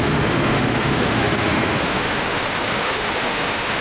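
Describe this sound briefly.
Wind rushing through the open cockpit and rigging of a Boeing Stearman biplane in flight, over the steady running of its radial engine.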